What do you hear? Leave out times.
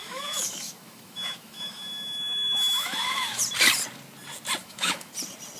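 Traxxas Summit RC rock crawler's electric drive giving a high, steady whine that breaks off now and then as it crawls slowly over wooden boards.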